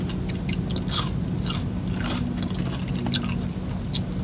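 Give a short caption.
Close-miked chewing of crinkle-cut french fries: faint, irregular crunching and mouth sounds over a low steady hum.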